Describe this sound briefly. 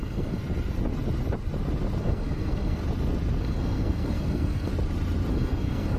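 Motorcycle riding along at road speed: the engine running steadily under a low, wind-buffeted rush over the microphone.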